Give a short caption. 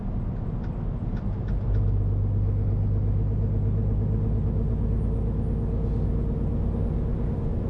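Scania P410 truck's diesel engine running on the road, heard inside the cab, with a steady low rumble of engine and tyres.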